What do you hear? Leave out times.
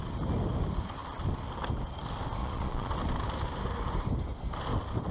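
Mountain bike descending a dirt trail at speed: wind buffeting the handlebar camera's microphone over the rumble of knobby tyres and the bike rattling on rough ground, loud and continuous with an uneven level.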